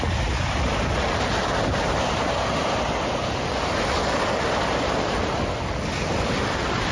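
Small choppy waves breaking and washing over a pebble beach, a steady surf hiss that swells about halfway through, with wind buffeting the microphone.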